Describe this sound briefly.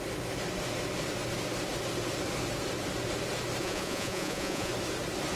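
Beckett oil burner firing steadily.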